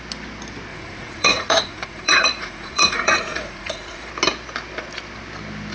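A metal spoon clinking and scraping against a bowl while scooping up food. The sharp clinks come in a cluster from about one to three seconds in, with one more a second later.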